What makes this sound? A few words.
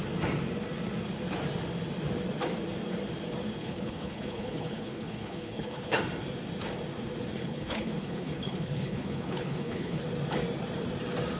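train wheels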